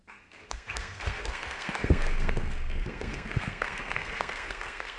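Audience applauding. The clapping starts a moment in, is loudest about two seconds in, then carries on steadily.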